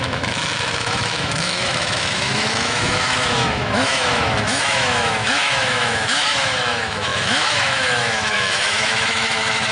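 Yamaha Raptor and Yamaha Banshee drag quads' engines running and being revved repeatedly while staged at the starting line, the pitch rising and dropping back about once a second.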